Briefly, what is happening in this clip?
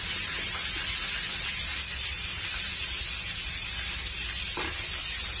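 Pisang-pisang fish frying in oil in a pan, a steady sizzle.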